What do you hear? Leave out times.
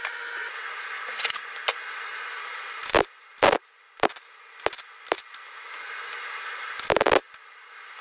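Workshop fabrication noise: scattered sharp clicks and knocks from metal parts being worked, over a steady hum.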